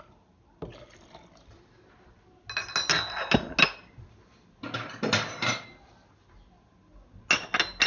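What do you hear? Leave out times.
Porcelain Turkish coffee cups and saucers clinking and clattering as they are handled and set down, in several bursts.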